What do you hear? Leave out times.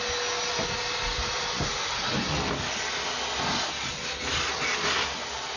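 Vacuum cleaner running steadily, its nozzle sucking the plastic shavings left from drilling the holes out of the bottom of a plastic cold water storage cistern. There are irregular knocks as the nozzle moves over the tank.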